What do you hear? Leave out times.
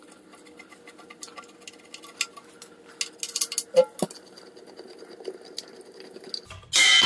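Light metallic clicks and taps of hand tools on an engine over a faint steady hum.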